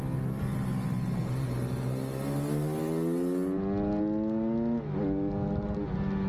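Pit bike engine on track, heard close up. It holds a steady note, then revs up in a long rising climb, breaks off sharply about four and a half seconds in as it shifts up a gear, and carries on at a lower, steady pitch.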